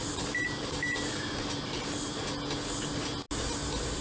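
Two short, high key-press beeps from a Konica Minolta bizhub C353 copier's touchscreen, about half a second apart, over a low steady hum.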